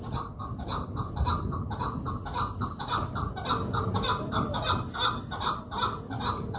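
A bird calling in a rapid, even series of short notes, about four to five a second, in the manner of a hen clucking.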